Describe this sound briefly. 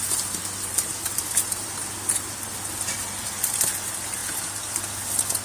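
Baby rabbits chewing and tugging at kale leaves in straw bedding: soft, irregular crunches, clicks and rustles over a steady low hum.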